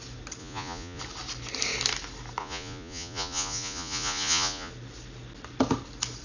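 Foil wrapper of a 2022 Topps Gypsy Queen trading-card pack crinkling and rustling as it is handled and cut open with scissors, with small clicks and a few sharper ones near the end.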